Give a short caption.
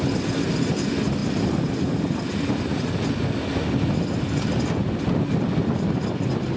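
Rail coaches of a special train hauled by a steam locomotive running along the line: a steady rumble with wheels clacking over the rail joints.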